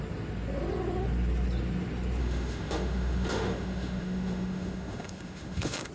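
Kitten meowing faintly about half a second in, then a couple of light knocks around the middle as it pounces on a small ball on the tile floor. Two sharp clicks near the end, the loudest sounds, come from the phone being handled.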